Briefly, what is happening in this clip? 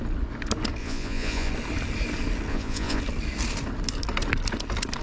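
Mountain bike rolling over a rocky, loose-stone trail: tyres rumbling on the stones, with frequent sharp clicks and rattles from the bike. Wind rumbles on the microphone.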